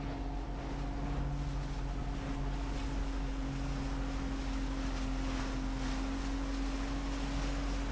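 Small motorboat's engine running at a steady pitch as the hull runs through choppy waves, with rushing water and spray and wind on the microphone.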